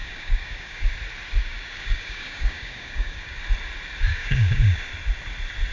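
Low thuds about twice a second, the jolt of walking footsteps on a body-worn camera, over the steady hiss of small waves breaking on a beach. A brief louder rumble comes about four seconds in.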